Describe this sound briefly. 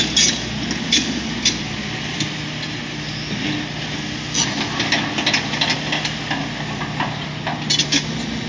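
Excavator's diesel engine running steadily at roadworks.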